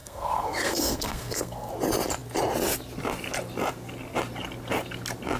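A person chewing a mouthful of raw goby (unjeori) salad dressed in spicy vinegar sauce, picked up by a clip-on microphone, with irregular crisp crunches.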